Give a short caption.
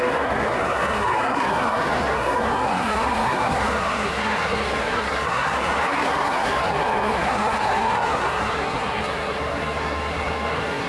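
CSX SD70ACe diesel-electric locomotive with its 16-cylinder EMD 710 two-stroke engine, approaching and passing close beneath.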